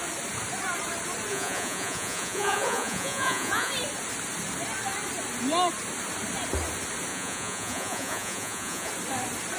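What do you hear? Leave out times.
Steady rushing of Annandale Waterfall.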